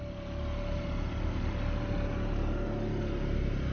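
Small motorbike engine running, growing louder about half a second in and then holding steady, with a steady whine over the low engine sound.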